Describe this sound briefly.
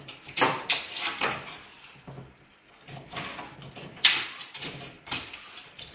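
Labrador retriever pawing and scratching at a wire cage over a wooden board: irregular rattling, clicking and scraping, in busy flurries.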